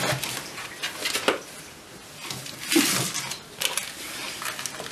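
Glass dish and ceramic plate being handled, slid and set down on a tabletop: light clatter with a few sharp knocks, the loudest about one and a half seconds in, and a brief scrape midway.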